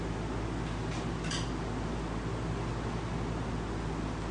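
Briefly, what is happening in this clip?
Steady low background hum.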